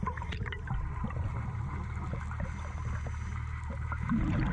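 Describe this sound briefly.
Scuba diver breathing through a regulator underwater.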